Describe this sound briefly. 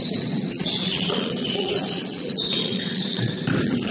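Basketball shoes squeaking on a gym floor in short, high-pitched chirps during play.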